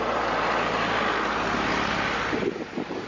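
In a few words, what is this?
vehicle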